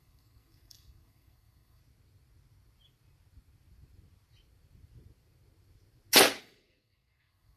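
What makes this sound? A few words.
airgun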